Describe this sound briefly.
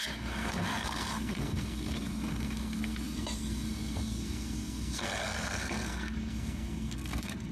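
Steady engine drone, with metal clanks and scraping as a pry bar is worked into the door of a forcible-entry door prop.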